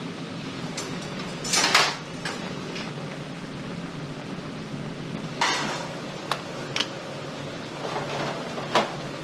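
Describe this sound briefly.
Seafood broth boiling hard in a steel tray over a burner: a steady rushing bubble. Metal tongs clink and knock against the tray and shells now and then.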